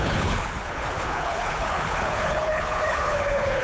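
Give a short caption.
Rider sliding down an enclosed water slide tube: loud, steady rushing of water and the slide's rumble, echoing in the tube.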